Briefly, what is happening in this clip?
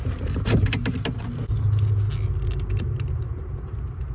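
Clicks and rattles of a plastic wiring connector as a car's turn-signal flasher module is unplugged from under the dash and a replacement flasher relay is fitted, with a few sharp clicks and dull low thumps from the handling.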